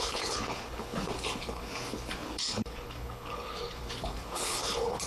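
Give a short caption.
Mealtime table sounds: chopsticks clicking against ceramic bowls and plates, with chewing.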